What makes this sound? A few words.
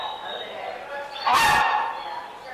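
hornbill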